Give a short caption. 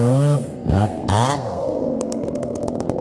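Husqvarna 371XP and Stihl MS 461 two-stroke chainsaws with modified mufflers cutting through big black cherry logs in short back-to-back clips. The engine note keeps sagging as the chain loads up in the cut and climbing back.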